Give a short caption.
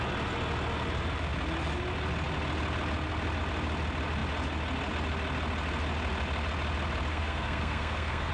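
Large farm tractor's diesel engine running at a steady idle, a constant low hum.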